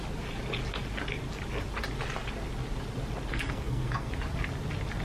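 A person chewing a mouthful of bread-roll sandwich, with irregular wet mouth clicks and smacks.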